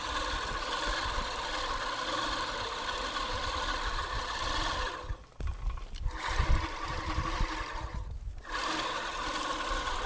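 Manual five-blade push reel mower's reel spinning against its cutting bar as it cuts grass, a steady whir that drops out twice for under a second past the middle.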